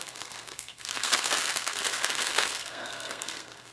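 Clear plastic packaging bag crinkling and rustling as a hair-extension bundle is pulled out of it by hand, loudest between about one and three seconds in.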